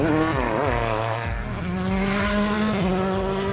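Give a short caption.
Rally car engine revving hard. Its pitch rises and falls repeatedly with throttle and gear changes.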